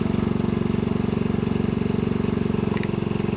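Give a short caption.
Honda 10.5 horsepower petrol engine running steadily, driving the hydraulic pump of a log splitter. Its note shifts a few times as the hydraulic rams take load, and there are a few faint sharp clicks.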